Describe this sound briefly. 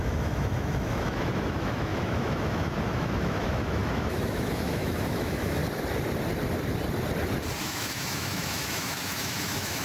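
Rushing muddy floodwater, a steady loud noise of water pouring and churning, with wind buffeting the microphone.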